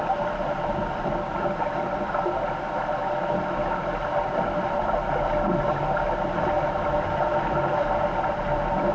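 Corsair F-24 MKII trimaran sailing fast in strong wind: a steady rush of wind and water past the boat, with a low rumble and a steady hum running through it.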